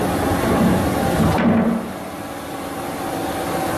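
Machinery running with a steady hum and hiss. Just under two seconds in, a click is followed by the hiss cutting off and the sound dropping, and it builds back up over the next two seconds.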